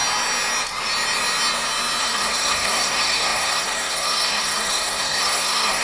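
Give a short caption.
Electric heat gun switched on and running steadily, a rush of blown air with a steady low hum, shrinking heat-shrink tubing over thermistor wires.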